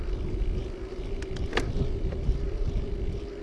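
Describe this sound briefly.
Ride noise picked up by a camera mounted on a moving bicycle: low wind rumble on the microphone and road noise.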